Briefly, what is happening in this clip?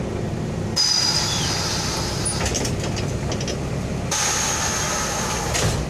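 LAZ articulated city bus at a stop.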